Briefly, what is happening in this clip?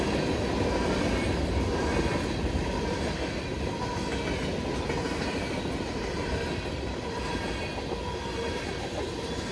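Freight train cars rolling through a grade crossing, wheels clacking over the rails with a steady squeal from the wheels.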